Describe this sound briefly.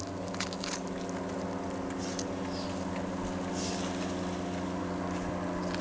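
A steady low engine-like hum, with scattered light clicks and scuffs over it.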